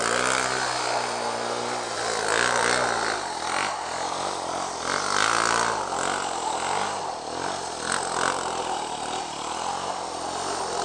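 Suzuki LTZ400 quad's single-cylinder engine revving up and down repeatedly as it spins donuts on wet concrete, over a steady low idling engine note.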